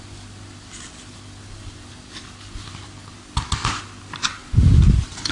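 A few light clicks and rustles of a glossy paper magazine being handled, with a low handling bump about five seconds in, after a quiet stretch of room tone.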